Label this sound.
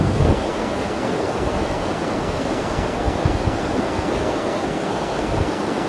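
waterfall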